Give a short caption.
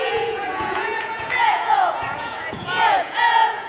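Live sound of a high school basketball game in a gym: a basketball dribbling and sneakers squeaking on the court over voices from players and the crowd, all ringing in the large hall.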